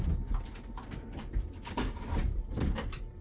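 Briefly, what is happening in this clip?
RV slide-out room retracting: the slide mechanism runs with a steady low hum while the room knocks and bounces a few times.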